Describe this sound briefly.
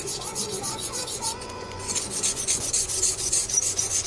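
Rusty yanagiba sashimi-knife blade scraped back and forth on a coarse wet whetstone in rapid gritty strokes, grinding off the rust.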